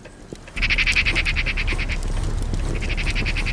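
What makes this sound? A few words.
animal call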